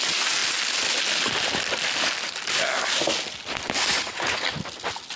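Thin plastic bag wrapping crinkling and rustling as it is handled around a spotting scope in its cardboard box, in irregular bursts with small clicks and knocks.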